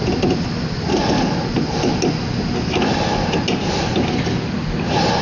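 Light metallic clicks and short scraping as a thread-cleaning tool is turned by hand in a brake caliper's bleeder-screw hole, clearing debris from the threads. A handful of sharp clicks stand out over a steady low hum.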